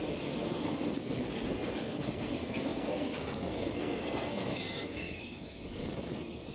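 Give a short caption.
Intermodal freight train's double-stack container cars and trailer flatcars rolling past close by: a steady, loud noise of steel wheels running on the rails.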